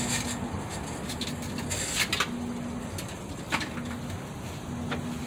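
A dove cooing in a steady, repeated series of low notes, with a few light clicks from hands working on the freezer parts.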